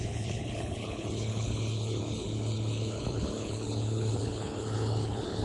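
Gleaner rotary combine running steadily as it harvests wheat: a continuous engine and threshing drone with a low hum.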